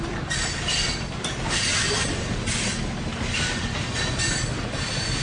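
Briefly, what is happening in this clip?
Steel train wheels grinding and squealing against the rails over the steady rumble of a passing train.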